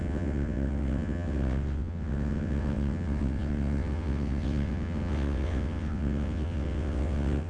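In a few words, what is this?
ATV engine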